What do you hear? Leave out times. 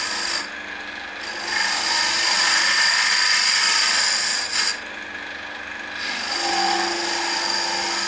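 Wood lathe spinning a small box blank while a turning tool hollows out its inside.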